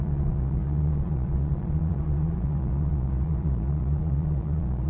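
Steady in-cabin drone of a Mercury Grand Marquis V8 cruising at about 120 km/h on cruise control: an even low engine hum under tyre and road noise.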